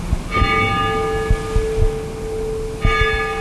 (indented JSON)
{
  "title": "Edison power station",
  "description": "nterieur of the Edison Transformer Station in Jeruzalemská street, before the reconstruction. The building was designed by E.A. Libra in 1926 and was in function till 90 ies.",
  "latitude": "50.08",
  "longitude": "14.43",
  "altitude": "211",
  "timezone": "Europe/Berlin"
}